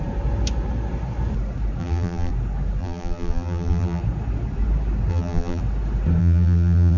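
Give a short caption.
Car cabin noise while driving on a wet road: a steady rumble of engine and tyres that changes in level abruptly several times.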